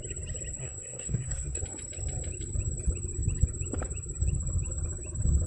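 A small bird repeating short high chirps, about four or five a second, in a brief run at the start and again about three and a half seconds in, over a low rumble of wind on the microphone and a steady thin high insect whine.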